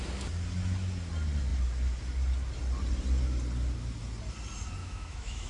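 A motor vehicle passing close by, its low engine rumble swelling and then fading over about four seconds.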